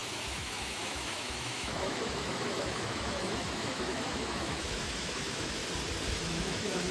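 Waterfall: a steady rush of falling water, getting slightly louder about two seconds in.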